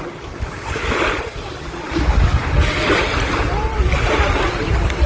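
Small waves lapping in repeated soft washes, with wind buffeting the microphone as a low rumble from about one and a half seconds in.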